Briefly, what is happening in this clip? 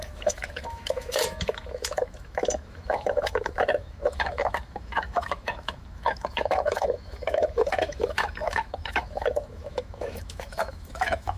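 Labrador retriever eating dry kibble and treats from a stainless steel bowl: steady crunching and chewing, with kibble and teeth clinking against the metal bowl.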